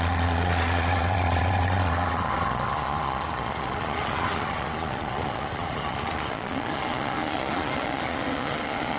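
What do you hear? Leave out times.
Scania 164L's 580 hp V8 diesel heard from inside the cab, accelerating hard through several gears. The engine note breaks off briefly at each change.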